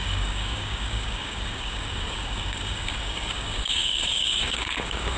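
Outdoor riverbank background with a steady low rumble. About three and a half seconds in comes a short, loud burst of crackling noise and a few sharp clicks.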